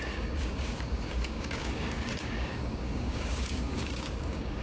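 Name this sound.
plastic bag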